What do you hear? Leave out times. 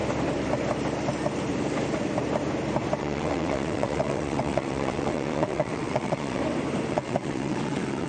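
Alsthom diesel-electric locomotive of a passenger train approaching and passing close by.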